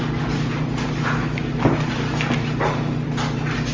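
Scattered small clicks and taps of a baby being spoon-fed cereal from a plastic bowl, the plastic spoon knocking against the bowl and the baby's mouth, with one slightly louder tap about two seconds in, over a steady low hum.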